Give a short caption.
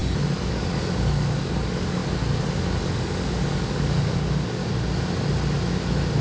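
Steady low machinery drone of engine-driven equipment running at a floodlit excavation site, with a constant deep hum and no breaks.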